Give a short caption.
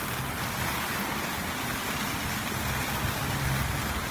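Steady street ambience: a low rumble of traffic under an even wash of noise, with wind on the microphone.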